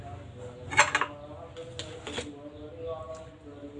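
A metal spoon clinking against a stainless-steel pot of coconut milk as it is scooped out: a quick cluster of clinks about a second in, then two lighter ones around two seconds.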